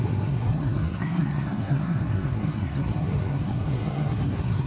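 Mobile crane's diesel engine running steadily with a low, even rumble while it holds a load on its hook.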